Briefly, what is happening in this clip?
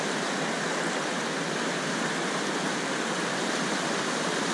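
Whitewater rapids rushing steadily around a kayak, heard close up from the boat.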